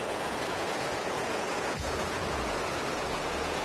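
Steady rush of a fast-flowing river, with a single sharp click about halfway through.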